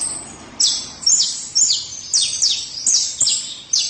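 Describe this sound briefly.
Saffron finch singing.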